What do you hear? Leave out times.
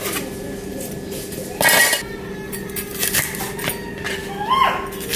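Wide-bladed kitchen knife chopping a green bell pepper on a plastic cutting board: irregular sharp knocks.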